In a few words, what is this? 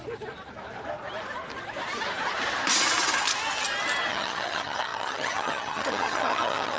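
audience laughter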